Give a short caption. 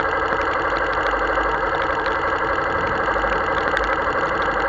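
Motorcycle engine idling steadily while stopped in heavy rain, with many small ticks over a steady rain hiss.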